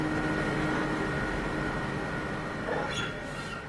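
Last chord of a fingerpicked acoustic guitar ringing and fading away, with a short squeak about three seconds in as the hand comes down on the strings.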